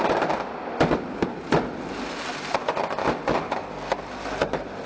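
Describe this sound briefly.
Fireworks going off overhead.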